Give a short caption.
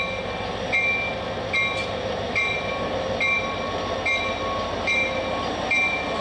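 NYS&W diesel freight train rolling past at low speed in street running.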